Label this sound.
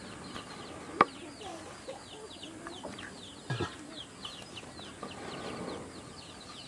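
chicken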